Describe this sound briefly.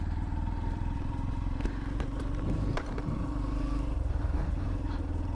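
Yamaha FZ-S V3's 150 cc single-cylinder engine running steadily as the motorcycle is ridden.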